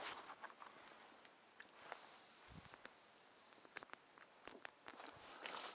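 Hazel grouse decoy whistle blown close by: two long, very high thin whistles, then a few short clipped notes, imitating the hazel grouse's call to lure a bird in.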